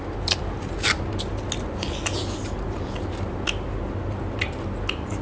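Close-up eating sounds of roast chicken being torn and eaten by hand: irregular soft clicks and crunches of chewing and biting, over a faint low hum.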